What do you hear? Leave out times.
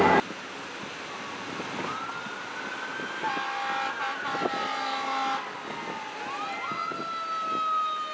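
Fire truck sirens.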